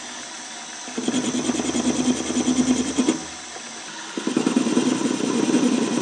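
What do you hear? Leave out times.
Small bench metal lathe running with a steel tube spinning in its chuck, with two stretches of louder turning noise as the tool cuts.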